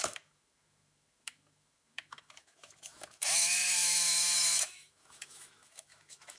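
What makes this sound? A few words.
camera motor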